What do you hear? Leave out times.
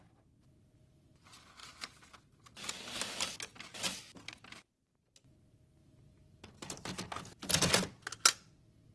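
Hands working inside a Lexmark XM1246 laser printer: a jammed sheet of paper rustles as it is pulled out.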